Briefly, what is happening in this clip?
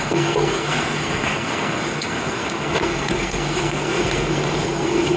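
Bicycle riding on pavement.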